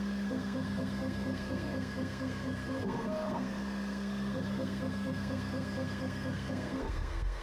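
Bambu Lab X1 Carbon 3D printer's stepper motors running its automatic pre-print routine: a steady motor hum with a quick repeating stepping pattern. A brief higher whine comes about three seconds in, and the movement stops about seven seconds in, leaving a low rumble.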